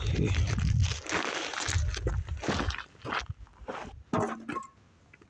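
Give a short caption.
Footsteps crunching and scuffing over dry dirt and dead twigs, coming closer.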